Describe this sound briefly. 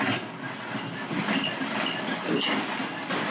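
A Dyson Cinetic Big Ball cylinder vacuum's cord rewind reeling the power cable into the body, with a steady rattling drag and a few sharper clicks as the cable slides over the floor and into the housing.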